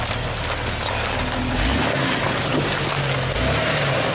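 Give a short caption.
Jeep Wrangler engine running at low speed as it crawls up a rocky trail, its revs rising and falling in steps.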